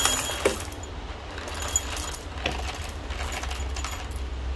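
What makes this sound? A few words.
espresso machine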